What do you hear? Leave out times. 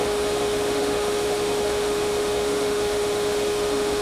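Table saw running with a steady whine.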